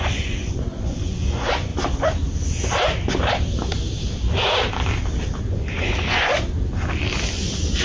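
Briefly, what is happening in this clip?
Shoes scuffing on a tiled floor: about half a dozen brief, irregularly spaced scuffs over a low, steady hum from the room.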